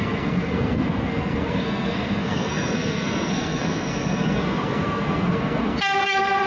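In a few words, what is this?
train horn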